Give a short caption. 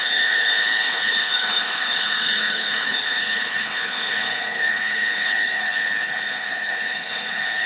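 JR Voyager E electric RC helicopter hovering: a steady high whine from its electric motor and gear train, with several fixed tones over the rotor noise.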